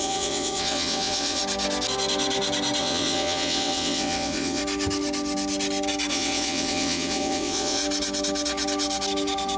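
A small sanding pad rubbed back and forth in steady, rapid strokes over a plastic scale-model car body part, giving a continuous dry sanding sound.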